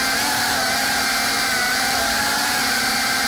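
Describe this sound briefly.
GEPRC CineLog 35 FPV cinewhoop's motors and ducted propellers whining at high speed, the pitch dipping as the throttle is eased and rising again.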